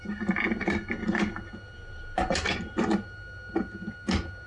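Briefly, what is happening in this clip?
16 mm scale tipper wagons being handled by hand on the track, giving a scatter of light, irregular clicks and clatters.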